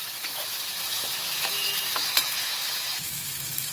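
Chopped tomatoes and spices sizzling in hot oil in a metal kadai, stirred with a metal spatula that clicks and scrapes against the pan a few times.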